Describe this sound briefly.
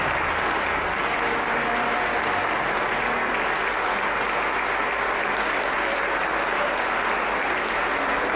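Audience applauding, steady and sustained.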